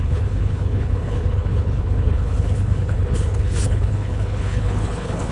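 Steady low rumble with a faint even hum above it, and two light clicks a little past the middle.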